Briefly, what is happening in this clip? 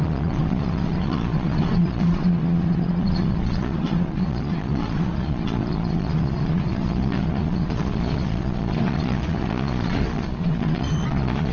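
Route bus engine heard from inside the cabin while cruising, a steady low drone over tyre and road noise, its pitch shifting slightly a few times.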